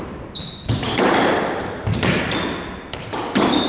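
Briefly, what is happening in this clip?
A squash rally: the rubber ball cracks off the rackets and smacks the front and side walls and the floor, each hit ringing briefly in the hollow court.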